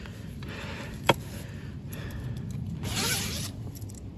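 Zip on the side of a padded carp cradle being pulled along in strokes, the longest and loudest about three seconds in. A single sharp click a little over a second in.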